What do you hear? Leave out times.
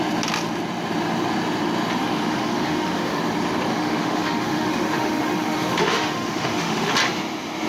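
JCB 3DX backhoe loader's diesel engine running steadily under load while the backhoe digs.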